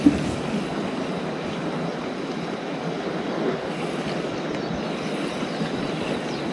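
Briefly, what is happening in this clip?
Steady outdoor wind and harbour water noise.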